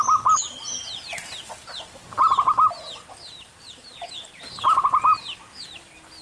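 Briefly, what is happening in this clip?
Zebra dove calling.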